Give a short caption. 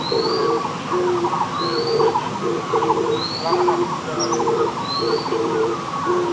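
Forest birds calling.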